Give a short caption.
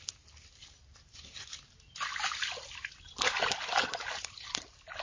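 Hands and legs sloshing and squelching in shallow muddy water and wet mud, in irregular bursts with small splashes.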